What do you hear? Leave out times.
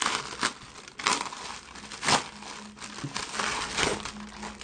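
Clear plastic wrapping crinkling and crackling as it is pulled off a fabric mini mat.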